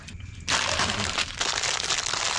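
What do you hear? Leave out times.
A few light clinks of a metal spoon in a pan.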